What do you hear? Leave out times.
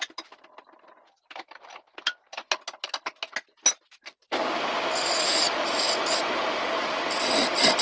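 Hand-made steel chisel cutting a maçaranduba hardwood blank spinning on a homemade wood lathe: a continuous rasping scrape of the tool shaving the wood.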